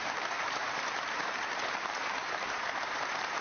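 Large conference hall audience applauding steadily, a dense, even clapping that starts at once and holds without fading.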